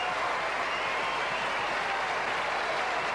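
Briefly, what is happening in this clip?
A large theatre audience applauding steadily, with some voices cheering over the clapping.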